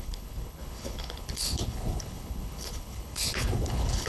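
Scissors snipping individual leaves off a stem of artificial silk foliage: two short, sharp snips, one about one and a half seconds in and another about two seconds later.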